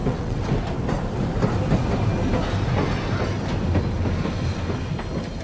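Passenger train carriage in motion: a steady rumble of the running train with frequent rattles and clicks from the wheels and the carriage.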